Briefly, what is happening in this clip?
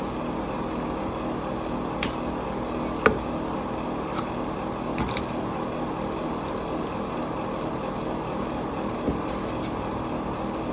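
Steady background hum with a few short knocks and thumps as salmon and a knife are handled on the counter.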